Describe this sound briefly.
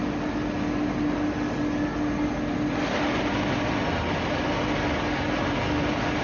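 Steady hum of an industrial CBW tunnel washer line and its overhead sling-bag conveyor.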